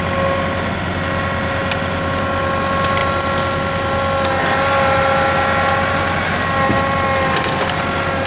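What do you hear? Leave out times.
John Deere 2038R compact tractor's diesel engine running steadily under load as its loader grapple clamps and lifts a heavy brush pile. A few sharp cracks of branches snapping come through.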